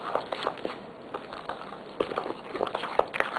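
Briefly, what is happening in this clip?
A fork stirring thick oat-and-flour muffin batter in a stainless steel mixing bowl: wet mixing sounds with quick, irregular clicks and scrapes of the fork against the metal.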